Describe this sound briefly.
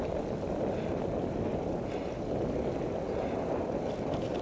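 Steady wind buffeting the microphone and the low rumble of travelling over a rough gravel track.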